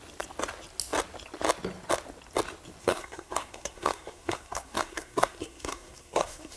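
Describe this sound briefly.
People chewing and crunching food close to the microphone.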